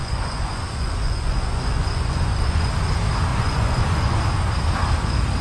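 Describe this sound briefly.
Insects trilling steadily in two high, unbroken tones, over a low, continuous rumble.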